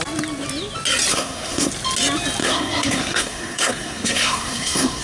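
A metal spatula scrapes and clinks irregularly against a metal wok while leafy greens with red chillies are stir-fried, over a faint sizzle.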